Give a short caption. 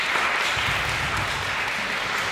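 Audience applauding.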